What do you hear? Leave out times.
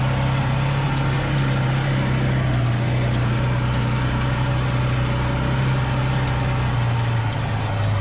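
Side-by-side UTV engine running steadily while climbing a muddy dirt road, heard from inside the cab.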